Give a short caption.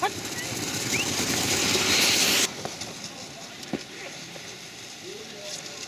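Outdoor background with faint voices.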